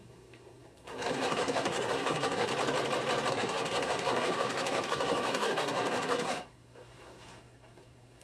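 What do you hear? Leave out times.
Electric sewing machine stitching through a folded denim waistband.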